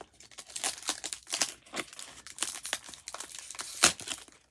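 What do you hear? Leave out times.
Small cardboard box being torn open by hand, with crinkling plastic wrapping.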